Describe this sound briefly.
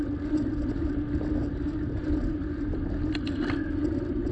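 Steady rumble of wind buffeting and tyre noise on a camera carried on a moving bicycle, with a constant low hum.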